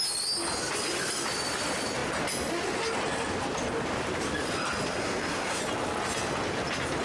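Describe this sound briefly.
Freight train of boxcars rolling past close by: a steady rumble and rattle of steel wheels on rail, with clicks over the joints and brief wheel squeals. The track is in poor condition, rough enough to make the cars lean.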